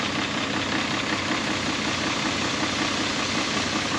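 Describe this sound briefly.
Farm tractor's diesel engine running steadily.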